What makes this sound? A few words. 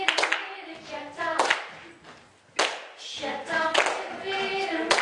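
hand clapping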